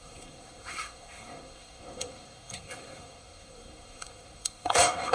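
Scissors trimming the ends of a ribbon bow: faint snips and rustling of ribbon and paper, then one sharp, louder knock about four and a half seconds in.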